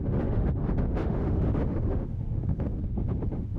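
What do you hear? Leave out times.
A 4x4's engine running and revving under load while the wheels try to find grip in deep snow.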